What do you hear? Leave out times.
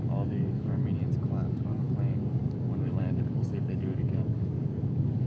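Steady rumble of an airliner's cabin on its approach to land: engine and airflow noise, with voices talking quietly over it.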